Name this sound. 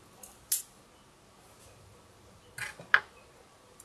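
knife scraping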